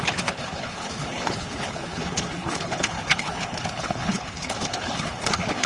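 Water splashing and sloshing as many live fish thrash in a net in shallow pond water while they are lifted out by hand, with irregular sharp splashes throughout.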